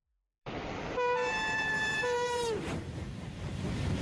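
A two-tone train horn sounds for about a second and a half over the rumbling noise of a train, its pitch sagging as it cuts off. The noise begins suddenly under a second in, after a moment of silence, and runs on after the horn stops.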